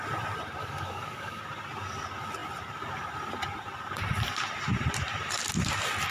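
A plastic power strip being handled and set down beside the sewing machine: a few short knocks and rattles in the second half, the loudest near the end, over steady room noise.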